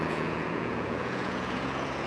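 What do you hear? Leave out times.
Busy city street traffic.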